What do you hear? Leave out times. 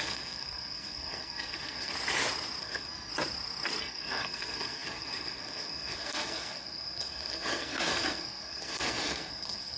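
Insects trilling steadily in a high, continuous tone.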